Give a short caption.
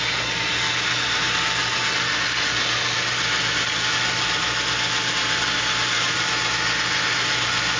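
Cordless drill-driver starting up and running steadily, spinning a rusty fan shaft while dry wet-and-dry sandpaper is held against it to scour off the rust: a steady motor whine over a scratchy sanding hiss.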